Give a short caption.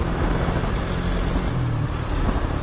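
Suzuki GSX-S150 motorcycle's double-overhead-cam engine running under way at low speed.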